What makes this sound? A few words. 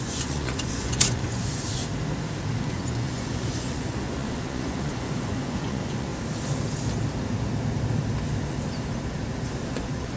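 car interior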